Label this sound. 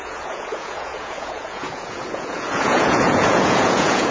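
waves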